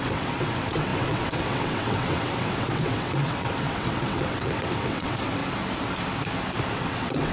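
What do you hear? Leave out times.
Irregular small clicks and taps of a tool and fingertips on the plastic housing and internal panel of an LG Nexus 5 smartphone as its upper panel is worked loose during disassembly.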